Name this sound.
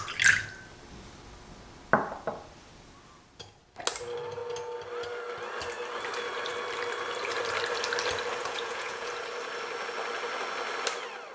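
whisking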